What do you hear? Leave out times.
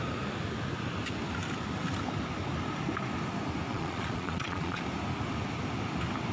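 A river rushing over rocks.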